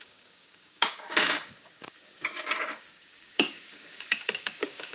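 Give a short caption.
Dishes and metal utensils clinking and clattering in scattered bursts, with stirring.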